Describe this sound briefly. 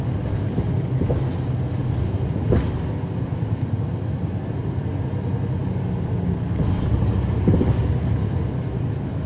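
Cummins ISL9 inline-six diesel engine of a 2011 NABI 40-foot transit bus, heard from the rear seats: a steady low drone with interior rattles.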